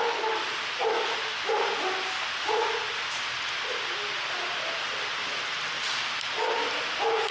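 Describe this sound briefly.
A dog yipping: short, high barks over and over.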